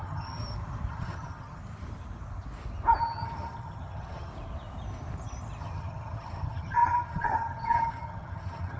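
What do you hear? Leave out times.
Dog barking in runs of quick barks.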